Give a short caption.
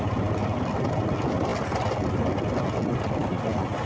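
Small motorcycle engine running steadily at low speed, with road and wind noise.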